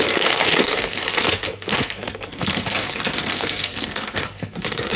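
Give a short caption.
A plastic bag of dry penne pasta crinkling and rustling continuously as it is handled and opened.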